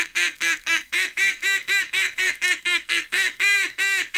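Mallard duck call blown loud and high in a long, unbroken run of quacks, about four a second, imitating two or three hen mallards calling together. This is the long call or greeting call, used to reach a flock of mallards about half a mile off.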